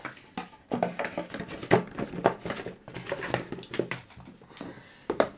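Irregular clicks, taps and rustles of trading cards and their packaging being handled on a tabletop.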